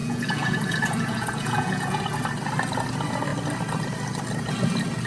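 Pomegranate juice poured in a stream from a glass coffee carafe into a glass kombucha bottle, trickling and splashing as the bottle fills. The pouring begins about half a second in.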